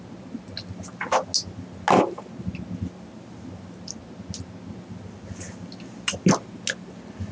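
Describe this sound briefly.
A handful of short, faint clicks scattered over a quiet room.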